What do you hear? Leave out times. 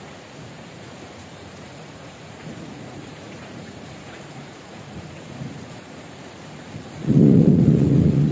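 Heavy rain falling steadily, with two peals of thunder.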